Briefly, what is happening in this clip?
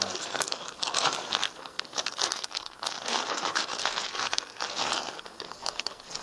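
A large polythene bag crinkling and crackling steadily as it is worked over a leafy eucalyptus branch.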